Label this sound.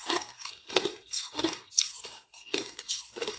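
ice chewing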